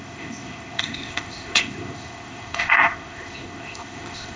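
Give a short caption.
Snow crab leg shells cracking and snapping as they are eaten, in sharp, scattered cracks.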